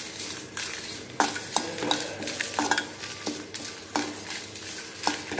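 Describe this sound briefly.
Steel spatula stirring dried red chillies and curry leaves in a dry kadai, with no oil, scraping and knocking against the pan in quick irregular strokes.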